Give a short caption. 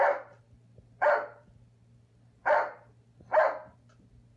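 Puppy barking in play at a cat.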